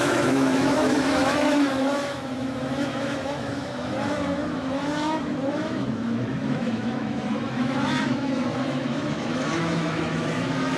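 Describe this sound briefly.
Several speedway sedan race cars' engines running together on a dirt oval, their pitch rising and falling as the pack circles.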